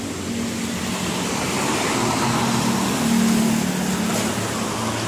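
A car passing by on the road: engine hum and road noise that grow louder to a peak a little past the middle, then fade.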